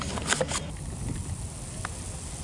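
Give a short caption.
Chef's knife cutting tomatoes and knocking on a wooden cutting board.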